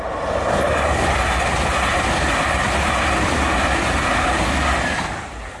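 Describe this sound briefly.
A Class 222 Meridian diesel multiple unit passing through the level crossing.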